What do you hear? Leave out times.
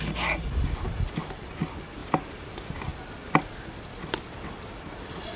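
Kitchen knife slicing a green pepper on a wooden log-slice cutting board.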